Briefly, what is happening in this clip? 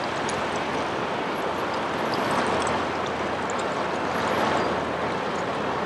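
Riverside ambience.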